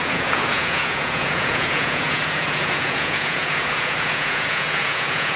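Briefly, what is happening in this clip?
Tangled steel rebar and iron scrap clattering and scraping in a CAT 352 excavator's sorting grapple and dropping into a steel container. The clatter runs continuously over the excavator's diesel engine.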